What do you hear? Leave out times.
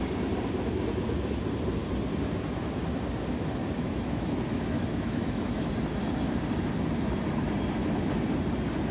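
Freight cars of a sand train rolling past: covered hopper cars.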